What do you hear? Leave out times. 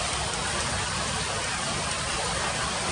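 Light rain falling on broad leaves: a steady, even hiss with a few faint ticks.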